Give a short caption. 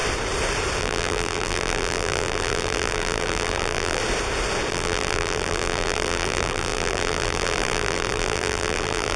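Harsh noise wall from an underground noise cassette: a loud, dense, unchanging mass of static across all pitches, with a steady droning band in the lower middle.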